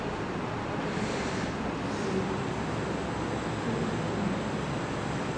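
Steady, even hiss of classroom room noise with a faint low hum, typical of an air conditioner running.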